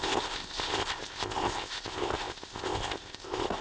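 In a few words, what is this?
cooking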